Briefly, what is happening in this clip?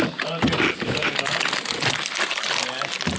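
Paddles and gear knocking against canoe hulls.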